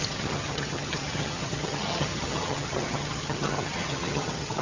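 Curry masala bubbling and sizzling steadily in a frying pan as tamarind water is poured in from a ladle and stirred with a wooden spatula, with a few light clicks.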